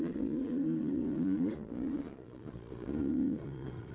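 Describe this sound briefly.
Enduro dirt bike engine revving up and down again and again as it is ridden over rough trail, easing off briefly a few times, with occasional sharp knocks from the bike.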